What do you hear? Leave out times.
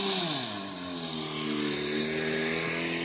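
Portable fire-fighting pump's petrol engine running at high speed.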